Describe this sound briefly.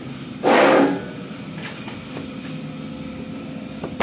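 Steady low background hum of a workshop.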